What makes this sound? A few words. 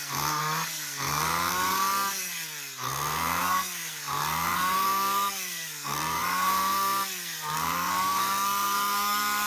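brush cutter engine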